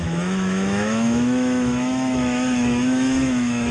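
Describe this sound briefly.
Snowmobile engine running under throttle, its pitch rising and falling as the rider speeds up and eases off.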